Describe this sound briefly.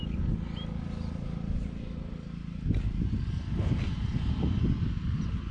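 Wind buffeting the microphone in a steady low rumble.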